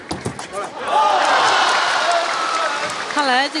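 Table tennis rally: several quick clicks of the ball off bats and table, then from about a second in a loud burst of crowd cheering and applause as the point is won.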